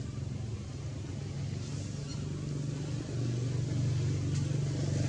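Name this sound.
engine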